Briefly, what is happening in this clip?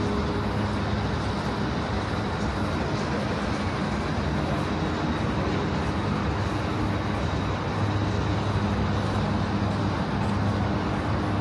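Steady road traffic: an even rush of passing vehicles, with a low engine hum that fades in and out.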